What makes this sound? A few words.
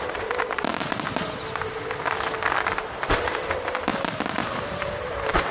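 fireworks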